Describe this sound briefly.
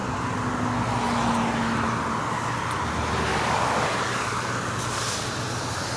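Road traffic.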